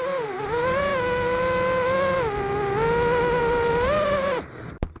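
FPV quadcopter's brushless motors whining, the pitch rising and falling with the throttle. Near the end the whine cuts off abruptly and a few sharp knocks follow as the quad comes down.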